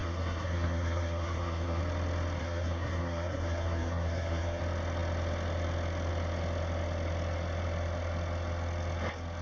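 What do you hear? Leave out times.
Kubota four-cylinder diesel engine of a 1987 Bobcat 943 skid steer running steadily as the machine drives and works its lift arms.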